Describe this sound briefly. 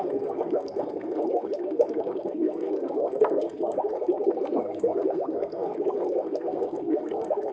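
Air bubbles streaming up through aquarium water: a steady, dense bubbling of many small bubbles, each a quick rising blip.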